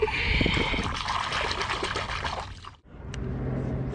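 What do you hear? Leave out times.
Water splashing and sloshing at the side of a boat as a largemouth bass is released by hand and kicks away.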